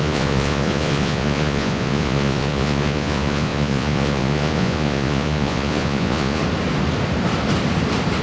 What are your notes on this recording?
freight train passing. then deep forest ambience that somehow escaped being overwhelmed by urban sounds of the industrial district of Poznan.